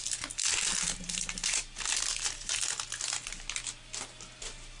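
Plastic wrapper of a 2023-24 Panini NBA Hoops trading-card pack crinkling and being torn open, in irregular rustles that are loudest about a second in, with a short sharp crackle a little past the middle.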